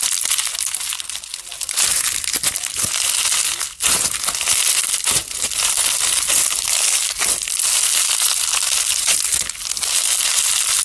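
Crunchy bead-filled slime squeezed and pulled apart by fingers, a dense run of crackling and popping with a few short pauses, cutting off suddenly near the end.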